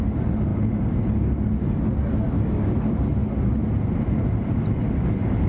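E2 series Shinkansen running at high speed, heard from inside the passenger cabin: a steady, loud low rumble of wheels on rail and air rushing past the car body, with a faint constant hum.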